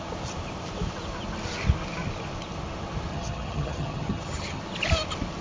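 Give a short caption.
A flock of chickens clucking and calling as they feed on scattered grain.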